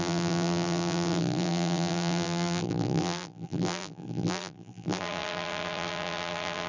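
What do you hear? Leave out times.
Small home-made gas-fuelled pulse jet engine running with a loud, steady buzzing drone over a hiss.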